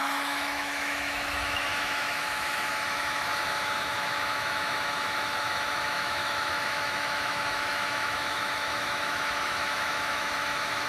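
Electric heat gun switched on, its fan motor spinning up to a steady whine over a rush of air, then switched off just at the end and winding down. It is melting a solder-seal heat-shrink connector to join a replacement battery's wires.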